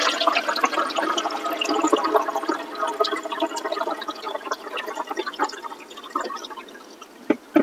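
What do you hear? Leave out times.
Water poured slowly from a glass measuring cup into the plastic reservoir of a small hydroponic garden, running and trickling as it fills.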